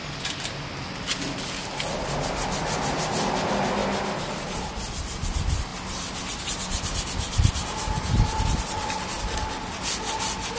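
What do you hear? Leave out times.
Microfiber towel and gloved hand rubbing and scrubbing a car's steering wheel in quick repeated strokes.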